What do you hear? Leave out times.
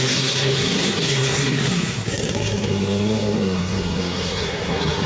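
John Deere 4050's six-cylinder turbodiesel running flat out under heavy load, pulling a weight-transfer sled.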